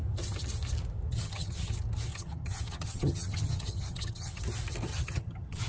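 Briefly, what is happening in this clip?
Brush scrubbing the underside of a pickup's hood.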